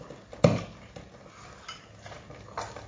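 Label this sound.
chopsticks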